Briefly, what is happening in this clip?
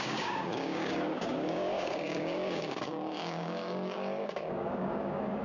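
Subaru Impreza 555 rally car's turbocharged flat-four engine driven hard through corners, its pitch rising and falling with the throttle, with several sharp pops.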